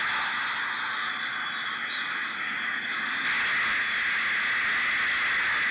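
Loud stadium crowd noise at a football match, heard from a television broadcast; it grows louder about three and a half seconds in.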